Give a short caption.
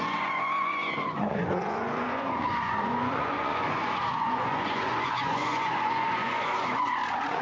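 A car doing donuts: its tyres squeal without a break while the engine revs up and down over and over.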